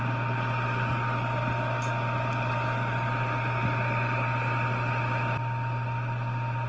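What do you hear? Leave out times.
Steady whirring hum and blowing of hot-air rework equipment, a board preheater and hot-air station, with a constant thin whine over it, as a logic board is heated to desolder an inductor.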